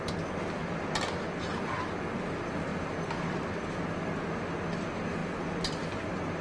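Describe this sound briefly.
Steady hiss of a gas burner and a simmering pan of fettuccine in cream sauce, with scattered sharp clinks of metal tongs against the sauté pan as the pasta is stirred.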